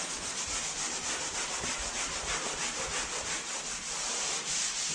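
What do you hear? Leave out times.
Fine-grit sanding sponge rubbed by hand over dried setting-type joint compound on a drywall joint: a steady, high scratchy rasp made of quick back-and-forth strokes. The sponge is knocking down the hard edge where the compound meets the existing wall.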